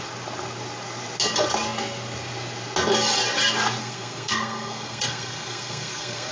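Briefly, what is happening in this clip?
Chopped tomatoes sizzling as they fry in hot oil with browned onions, while a metal slotted spatula stirs them, scraping and clicking against the metal pot again and again. A steady low hum runs underneath.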